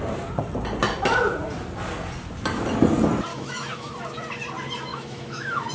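Ceramic bowls and metal utensils clinking, then a ladle knocking in a large pot of soup. From about halfway, chickens cluck in the background.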